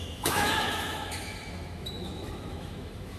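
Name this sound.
badminton racket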